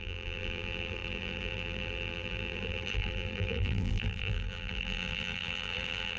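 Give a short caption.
Autocar Leach rear-loader garbage truck's diesel engine idling with a steady hum.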